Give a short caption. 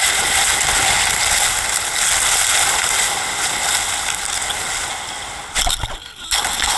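Underwater camera and lead dragged across a shell-and-gravel seabed.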